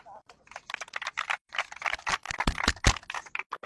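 A small group clapping their hands in a quick, dense burst that starts about a second in, pauses briefly, picks up again and stops just before the end, mixed with voices.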